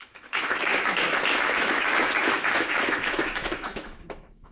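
Audience applauding: many hands clapping together, starting about half a second in and dying away near the end.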